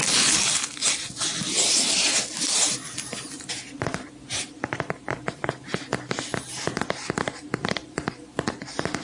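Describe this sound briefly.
Fingers scratching and rustling over a clear glitter plastic phone case held close to the microphone.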